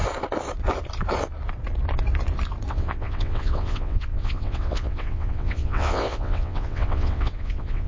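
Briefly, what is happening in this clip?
Close-miked eating sounds: biting, chewing and wet mouth smacks with scattered clicks, first on cream cake and later on sauce-coated chicken wings, over a steady low hum.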